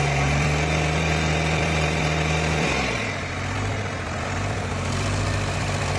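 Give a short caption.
Bare turbocharged inline diesel engine running.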